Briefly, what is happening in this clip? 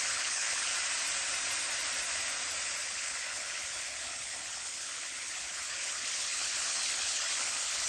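Marinated lamb sirloin sizzling steadily on a hot Pit Boss flat-top griddle, the oily wet marinade hissing and steaming on the steel.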